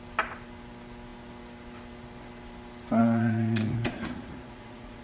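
Cordless power ratchet running in one short burst of just under a second, about three seconds in, running down a bolt on the water pump housing. A sharp metal click comes shortly before it and another as it stops, over a steady electrical hum.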